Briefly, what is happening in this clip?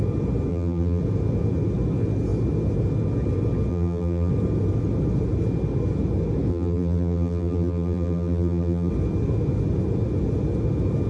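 Steady cabin roar of an Embraer E190 in the climb after takeoff, heard from a window seat over the wing: a deep engine and airflow rumble from its General Electric CF34 turbofans.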